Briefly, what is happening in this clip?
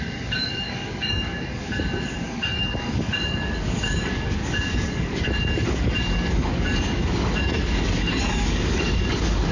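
New Jersey Transit electric push-pull train with double-deck coaches rolling through a station.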